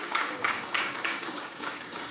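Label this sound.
applause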